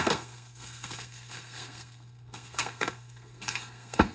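Loose metal gun parts (barrels, rods and small pieces) clanking as they are pushed around on a tabletop: a sharp clatter at the start, scattered clicks, then a cluster of knocks and a thud near the end.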